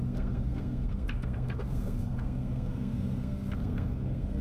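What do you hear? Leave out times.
Case tracked excavator's diesel engine running steadily under load as it digs.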